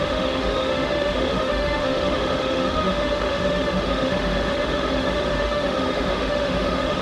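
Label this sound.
milling machine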